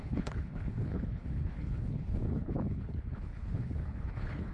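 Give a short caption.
Wind buffeting the microphone of a mountain-bike-mounted action camera, over the rumble of knobbly tyres rolling on a dry, rocky dirt trail. Sharp knocks and rattles from the bike as it hits bumps and rocks, a few of them standing out.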